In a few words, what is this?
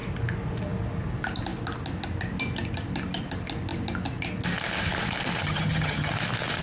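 chopsticks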